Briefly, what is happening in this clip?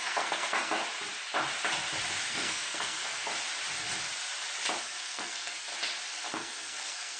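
Greens frying with a steady sizzle in a stainless steel pot, stirred with a wooden spoon that knocks and scrapes against the pot again and again.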